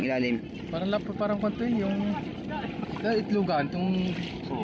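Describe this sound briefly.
People talking in short, broken exchanges over a steady background of wind and water noise.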